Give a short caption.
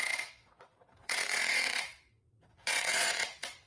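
Hands handling a plastic toy remote-control tank and its cardboard box: scattered clicks, knocks and rattles of hard plastic.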